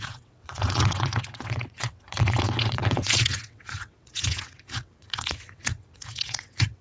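Fingers pressing and poking into slime topped with clay sprinkles and beads, giving irregular bursts of crunching and crackling with short gaps between them.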